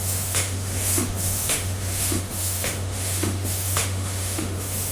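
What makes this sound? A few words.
balloon pump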